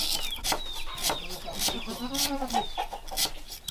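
Knife slicing on a wooden chopping block: a sharp tap roughly every half second. Chickens call throughout, with short falling peeps repeating and one low cluck about two and a half seconds in.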